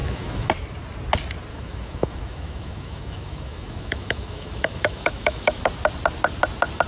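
A wooden baton strikes the spine of a Condor Swamp Romper knife that is wedged in a maple log. There are a few separate knocks, then from about five seconds in a quick run of around fifteen light taps, roughly five a second, each with a slight ring. The light taps even out the knife, which went crooked after hitting a knot in the hard wood.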